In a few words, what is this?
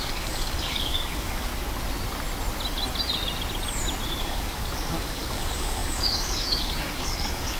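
birds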